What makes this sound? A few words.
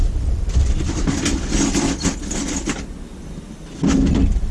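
cupboard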